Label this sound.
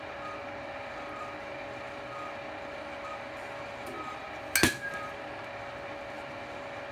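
baseball bat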